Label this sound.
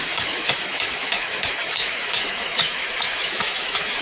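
bamboo tapping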